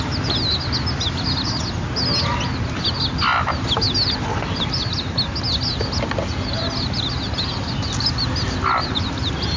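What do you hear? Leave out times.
A brood of young chicks peeping steadily in a dense, high-pitched chatter. A handful of louder single calls stand out at irregular moments.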